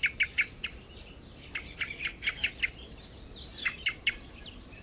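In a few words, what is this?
songbird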